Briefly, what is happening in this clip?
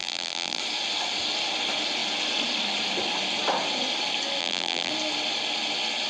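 Paneer cubes in masala gravy sizzling in a kadhai, with a metal spatula stirring and scraping against the pan in occasional clicks.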